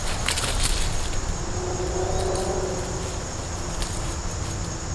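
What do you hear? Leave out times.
Climbing rope being hand-coiled into a butterfly coil: soft rope swishes with a few sharp slaps and clicks scattered through, over a steady high chirring of insects.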